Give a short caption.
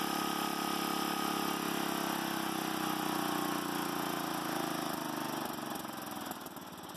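Wheel Horse C160's single-cylinder Kohler engine on its first start since reassembly: a few clicks.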